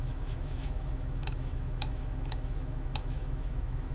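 Computer mouse clicking: about five sharp single clicks, roughly half a second apart, starting about one and a half seconds in, over a low steady hum.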